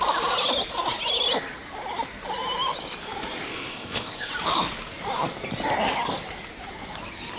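Grey (Hanuman) langurs giving high, wavering squealing calls of alarm over what they take for an injured baby. The calls are loudest in the first second and a half, and a few fainter calls follow around five to six seconds in.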